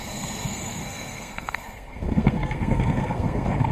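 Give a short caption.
Scuba regulator breathing heard underwater.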